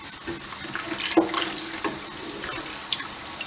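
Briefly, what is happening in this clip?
Wooden spoon stirring pilsner malt into hot mash water in an enamel pot, with soft sloshing and a few sharp clicks.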